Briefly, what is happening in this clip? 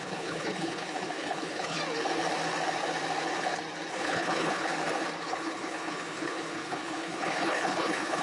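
Metal lathe running, its motor humming steadily while a threading tool cuts a screw thread into a steel bar.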